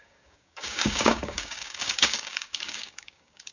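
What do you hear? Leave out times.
Clear plastic bag crinkling as it is handled.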